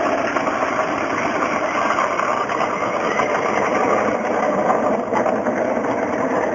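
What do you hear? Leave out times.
Radio-controlled 3D Hobby Shop Vyper aerobatic model airplane, its motor and propeller running as a steady loud rush.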